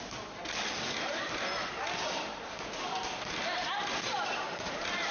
National amusement park, Ulaanbaatar, Mongolei - ball game
basket ball, quite popular in UB here in the amusement park as machine